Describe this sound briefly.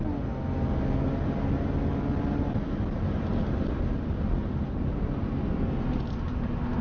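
BMW M3 E46's 3.2-litre straight-six with a Supersprint exhaust, under hard track driving and heard from inside the cabin.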